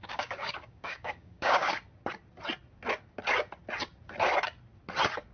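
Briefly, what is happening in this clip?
Metal spoon scraping around a bowl while stirring glue, food colouring and baking soda into a paste.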